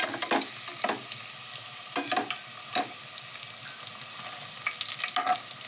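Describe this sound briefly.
Spice paste sizzling in hot oil in a pressure cooker, stirred with a metal skimmer spoon. Frequent irregular clinks and scrapes of the spoon against the pot sound over a steady frying hiss.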